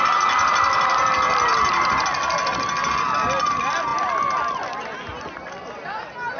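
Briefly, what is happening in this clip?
Crowd cheering.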